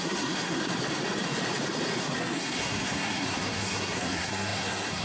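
Cars of a manifest freight train rolling past on steel rails: a steady rumble of wheels on track.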